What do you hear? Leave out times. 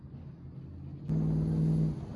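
Pickup truck engine revving hard as it spins donuts in loose sand.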